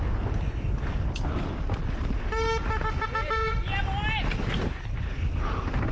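Mountain bike descending a rough dirt trail at race speed: steady wind rush on the helmet camera's microphone with rattling from the trail. About halfway through, a spectator's horn sounds one held note for about a second, followed by a short shout.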